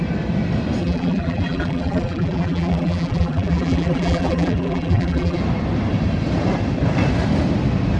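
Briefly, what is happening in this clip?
Covered grain hopper cars of a freight train rolling past close by: a steady rumble of wheels on rail, with irregular clicks as the wheels cross rail joints.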